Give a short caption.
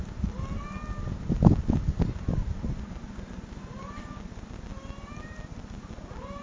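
Recorded cat meows played back from a computer.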